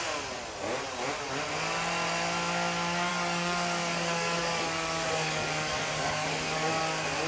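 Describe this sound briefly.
Two-stroke carving chainsaws running and revving, their pitch wavering up and down.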